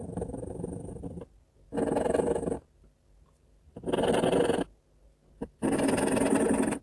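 Mechanical pencil scratching across a textured drawing board in four separate strokes of about a second each, a rough rasping sound.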